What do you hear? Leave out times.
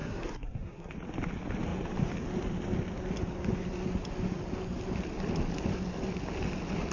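Wind buffeting the camera microphone over the steady rolling hum of mountain-bike tyres on a flat, hard gravel trail, while the bike is ridden along without a break.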